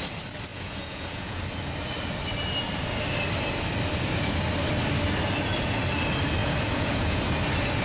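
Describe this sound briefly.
Double-stack intermodal well cars rolling past: a steady rumble of steel wheels on rail, with faint high wheel squeals gliding in pitch.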